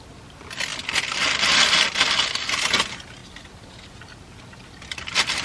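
Close-up crunchy chewing of tortilla chips, in two spells of a couple of seconds each.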